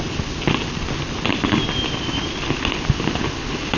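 New Year's fireworks and firecrackers going off: about five sharp bangs at irregular intervals over four seconds, one followed by a short crackle, over a steady background noise.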